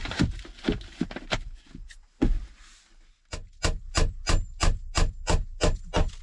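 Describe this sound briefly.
Hammer driving nails into wooden boards.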